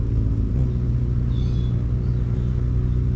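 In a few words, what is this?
hummingbird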